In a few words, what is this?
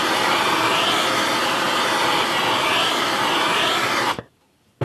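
spray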